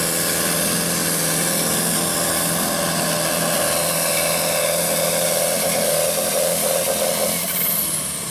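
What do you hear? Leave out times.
Pulling tractors' diesel engines running hard under full load.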